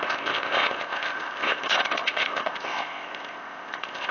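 Manual wheelchair wheels rolling over loose gravel, the stones crunching and clicking under the tyres, with a dense run of sharp clicks about one and a half seconds in.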